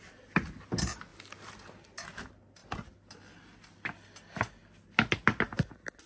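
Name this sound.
toothbrush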